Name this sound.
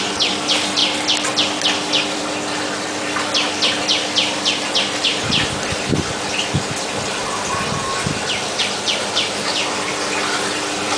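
animal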